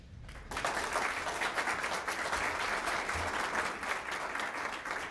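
Audience applauding, starting suddenly about three-quarters of half a second in and going on steadily, easing off slightly near the end.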